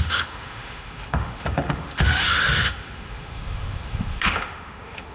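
Cordless drill driver whirring for under a second on a screw in a door's strike plate, among scattered clicks and knocks of the screws and plate being handled.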